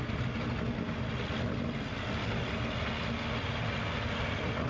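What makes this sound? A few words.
truck engine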